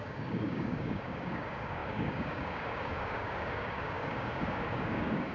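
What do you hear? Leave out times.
A Boeing C-17 Globemaster III's four turbofan engines run in reverse thrust as it backs up under its own power. A steady jet roar carries a thin whine.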